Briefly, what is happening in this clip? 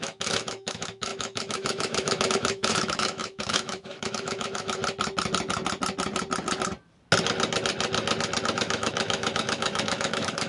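Small plastic wind-up hopping toy (an eyeball on two feet) running down its spring.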